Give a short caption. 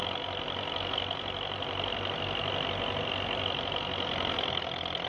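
Belarus tractor's diesel engine running steadily under load as it drives a wheat thresher.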